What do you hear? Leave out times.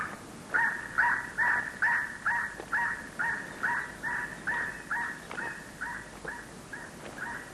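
Sea eagle calling: a fast series of yelping notes.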